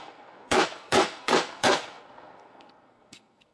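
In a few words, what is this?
pistol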